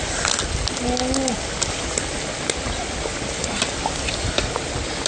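Crab soup boiling in a wok over a wood fire, with sharp crackles from the burning wood every second or so. One short cooing call comes about half a second in.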